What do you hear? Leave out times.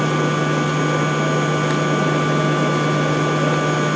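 Electric air blower for a coal forge running steadily, a constant hum and rush of air, with a few faint clicks.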